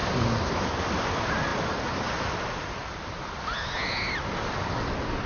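Sea surf washing onto the beach, with wind on the microphone. A short high-pitched call sounds once, about three and a half seconds in.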